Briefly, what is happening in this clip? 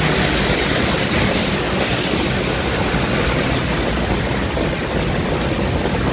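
Heavy rain pouring steadily on a wet city road.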